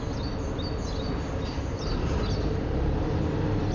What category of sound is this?
Soundscapes > Urban